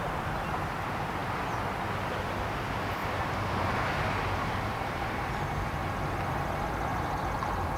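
Steady outdoor background noise with a low hum underneath, swelling slightly around the middle.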